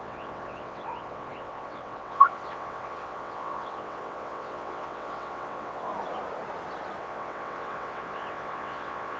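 Distant Boeing 737 jet engines at take-off thrust as the airliner accelerates down the runway: a steady rushing noise that slowly builds, joined by a thin steady whine about three-quarters of the way in. Small birds chirp throughout, and one short sharp sound about a quarter of the way in is the loudest thing heard.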